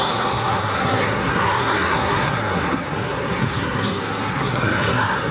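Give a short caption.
A basketball being dribbled on a hardwood gym floor during play, with short high shoe squeaks over a steady babble of crowd voices echoing in a large gym.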